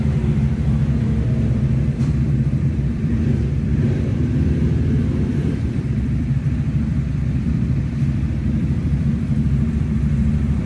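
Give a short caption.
Single-cylinder Supermono race motorcycle engines, including a Kramer 690, idling steadily while they warm up in a pit garage.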